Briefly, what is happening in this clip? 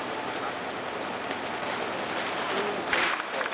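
A crowd applauding, steady clapping from many hands with some voices mixed in.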